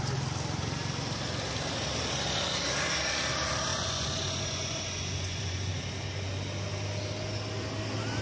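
Steady motor-vehicle noise with a low engine hum, swelling about two and a half to three and a half seconds in and again near the end.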